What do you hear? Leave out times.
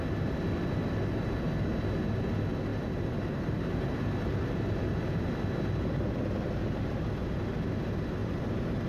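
Helicopter in flight, heard from inside the cabin: a loud, steady drone of rotor and engine with a faint high whine over it.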